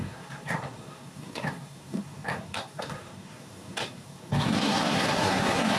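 A washing machine being started: a few faint, scattered clicks, then about four and a half seconds in a steady rush of water filling the machine begins.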